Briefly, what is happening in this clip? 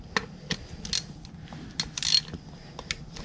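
Hand ratchet with a 5 mm hex (Allen) bit backing out the small bolts that hold the TCM plate to a Nissan RE5R05A transmission valve body: scattered light metal clicks and taps.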